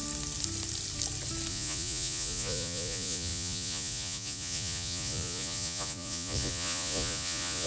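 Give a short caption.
Chopped shallots and garlic frying in hot oil with sliced red chilies, a steady sizzle as they are stirred with a silicone spatula.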